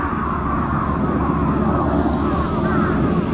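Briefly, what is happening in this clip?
Many birds calling at once, a dense chatter of short chirps over a low, steady rumble.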